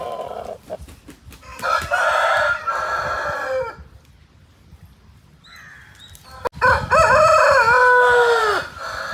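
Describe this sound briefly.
Aseel roosters crowing, about six crows one after another with short pauses between. The louder crows end in a falling, drawn-out note.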